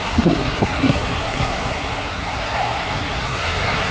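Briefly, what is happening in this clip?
Boeing 737 jet engines heard at a distance on the takeoff roll: a steady drone with a whine that wavers up and down, over low rumbling wind on the microphone.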